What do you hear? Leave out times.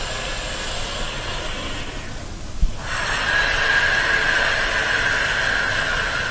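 Deep, slow breathing.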